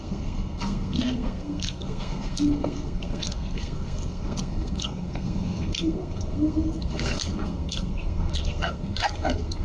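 Close-up chewing and mouth sounds of a person eating rice and meat by hand, with irregular small clicks and smacks, over a low steady hum.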